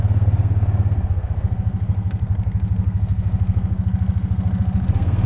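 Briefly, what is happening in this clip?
Kubota RTV utility vehicle's engine, heard from inside the cab.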